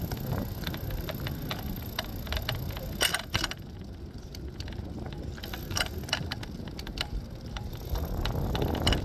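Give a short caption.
Oslo city bike being ridden: many rattling clicks and knocks from the bike, with wind rumbling on the microphone.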